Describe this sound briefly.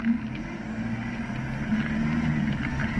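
Off-road vehicle's engine running at low speed over rough ground, its pitch rising and falling with the throttle, with occasional knocks.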